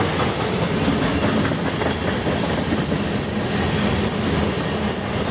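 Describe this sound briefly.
Freight cars of a Canadian National mixed freight train rolling past, a steady loud rumble of steel wheels running on the rails.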